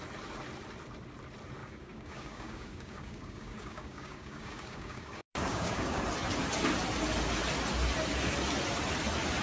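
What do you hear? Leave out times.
Steady rush of heavy surf and wind at the sea.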